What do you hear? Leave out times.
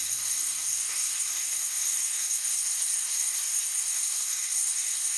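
Angle grinder on a homemade wood copy lathe running steadily, its abrasive disc grinding a turning wooden block: a steady high whine over an even hiss.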